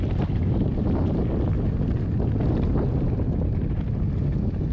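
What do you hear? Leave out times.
Wind buffeting the microphone.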